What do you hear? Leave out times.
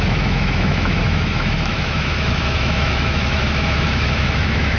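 Cabin drone of a Tecnam P2002 Sierra's Rotax 912 flat-four engine and propeller, with airflow noise, on approach in the landing pattern.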